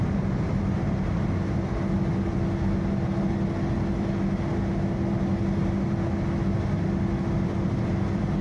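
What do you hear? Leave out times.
Car driving at steady speed through a road tunnel, heard from inside the cabin: a steady rush of tyre and road noise with an even low engine hum.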